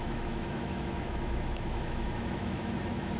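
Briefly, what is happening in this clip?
City bus engine running at low speed in slow traffic, heard from inside near the driver's cab.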